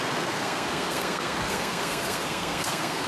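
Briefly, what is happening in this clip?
Shallow creek water rushing steadily over rock riffles, an even hiss, with a few faint clicks.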